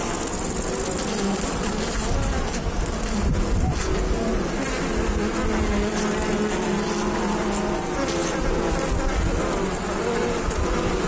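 Honeybees buzzing at an open hive: a faint, steady hum whose wingbeat tones waver in pitch.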